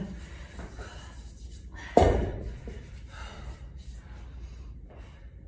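One heavy thud about one and a half seconds in, a kettlebell knocking onto the rubber gym floor, with a lifter's heavy breathing around it.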